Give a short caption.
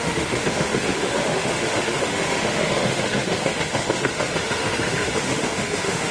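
Freight train behind a 2ES10 'Granit' electric locomotive rolling past, its wagon wheels clattering steadily over the rail joints in a continuous loud rumble.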